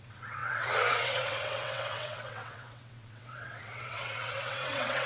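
Small electric RC car running on a concrete floor: motor whir and tyre noise come in twice, the first swelling about half a second in and fading by about three seconds, the second building again toward the end.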